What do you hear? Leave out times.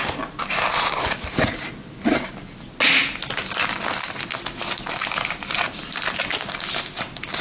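Crinkling and rustling of a thin translucent protective wrap being handled and pulled off a small SSD enclosure.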